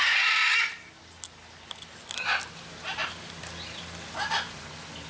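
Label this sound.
macaw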